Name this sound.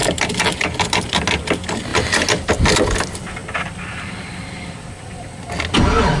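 truck engine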